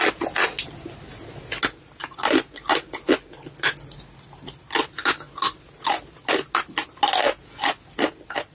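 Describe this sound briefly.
Close-up biting and chewing of dry white chalky clay: a quick run of sharp, dry crunches and snaps, a few bites at a time.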